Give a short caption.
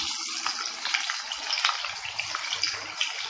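Chopped onions frying in hot oil in a pan: a steady sizzle with small crackles throughout.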